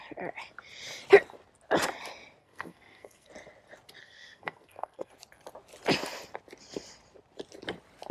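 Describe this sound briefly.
Irregular rustling and crunching in tall grass with knocks and clunks from an electric trials bike being wrestled about by its rider.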